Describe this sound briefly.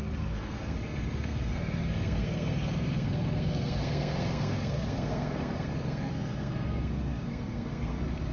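Motor traffic wading through a flooded street: vehicle engines running continuously.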